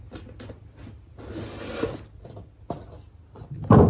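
Cardboard boxes being handled: faint rustling and scraping, then a cluster of heavy thumps about four seconds in as a box is set down.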